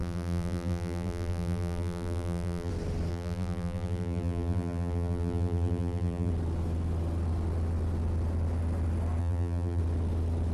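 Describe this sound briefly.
Cessna light plane's piston engine and propeller droning steadily in cruise, heard from inside the cabin.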